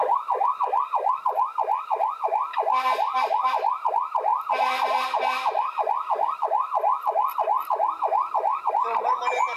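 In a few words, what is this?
siren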